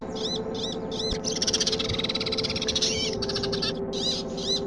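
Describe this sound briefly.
Sparrows chirping.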